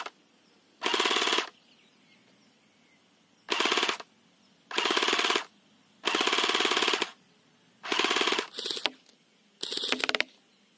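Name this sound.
airsoft gun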